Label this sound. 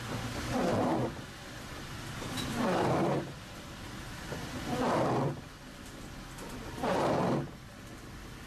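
windscreen wiper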